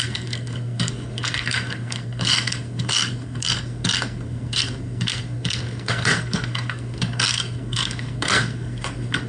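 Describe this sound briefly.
Paper die-cut flower pieces being handled, pressed and stuck down on a notebook page with a tape runner: irregular short crinkles, taps and clicks, over a steady low hum.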